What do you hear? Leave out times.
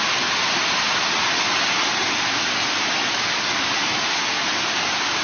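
Steady rain falling on foliage, an even hiss.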